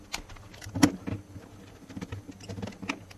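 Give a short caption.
Scattered small clicks and taps of a plastic multimeter case being handled on a wooden desk while its back screws are undone with a screwdriver.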